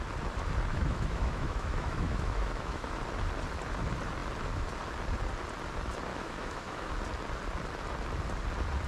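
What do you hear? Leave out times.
Heavy rain falling onto floodwater, lily pads and grass: a steady, dense hiss of drops.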